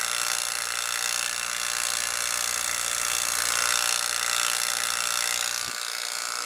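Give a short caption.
JB Platinum DV-200N two-stage rotary vacuum pump running steadily, evacuating the refrigerant lines and coil of a newly installed air conditioner down to about 890 microns.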